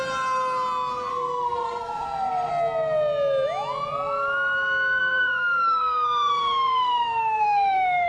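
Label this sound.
fire truck siren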